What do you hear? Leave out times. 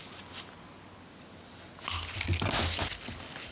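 Hand lug crimper squeezing a lug onto a 1-gauge battery cable.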